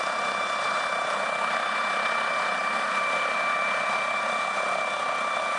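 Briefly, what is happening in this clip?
MD 902 Explorer helicopter's twin turboshaft engines running with the aircraft sat on the ground: a steady high whine of several even tones over a constant rushing noise.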